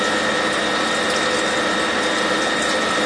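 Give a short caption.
Deckel FP4A CNC milling machine running steadily while an 8 mm reamer cuts a hole under flood coolant: an even mechanical whine from the spindle drive over the hiss of coolant pouring and splashing.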